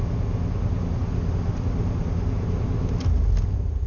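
A 1992 Chevy K1500's 4.3-litre throttle-body-injected V6 idling steadily through a Cherry Bomb muffler, heard from inside the cab. There is a brief louder low thump about three seconds in, and the engine is switched off right at the end.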